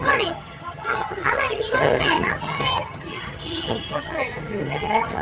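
Children's voices at a playground: several high-pitched voices chattering and calling out, overlapping one another.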